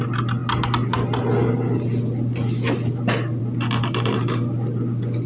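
Markers on paper as someone draws: quick scratchy strokes and clusters of sharp little taps, densest about a second in and again around three seconds in.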